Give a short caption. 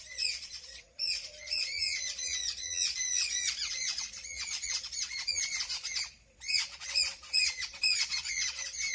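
Many birds chirping and squawking.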